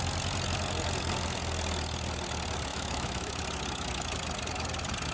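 Farmall H tractor's four-cylinder engine running steadily while pulling a two-bottom plow through the field.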